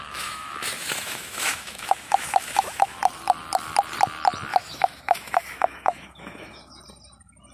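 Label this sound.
bird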